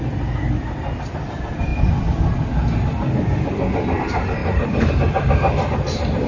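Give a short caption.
Steady low outdoor rumble.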